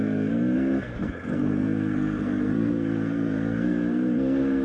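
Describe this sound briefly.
2018 KTM 300XC two-stroke dirt bike engine running under hard riding, its pitch climbing and dropping again and again as the throttle is opened and the gears change.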